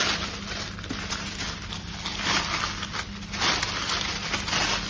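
Tissue paper and plastic wrapping rustling and crinkling as hands pull them apart, with a sharper crackle about three and a half seconds in.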